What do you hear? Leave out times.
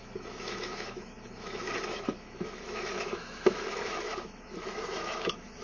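Handling noise from a metal camera lens being turned and shifted by hand on a plastic lid: irregular short scrapes and rubs with a few sharp clicks.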